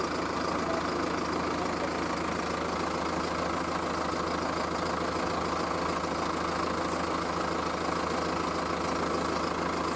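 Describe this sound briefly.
Heavy diesel engine running.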